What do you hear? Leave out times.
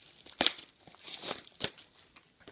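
Clear plastic shrink wrap being torn off a trading-card box and crumpled in the hands: irregular crinkling with a few sharp, louder snaps of tearing.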